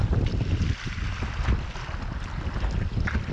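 Strong wind buffeting the microphone, with choppy water splashing and slapping around a sea kayak as it is paddled through rough seas in a 25-knot wind.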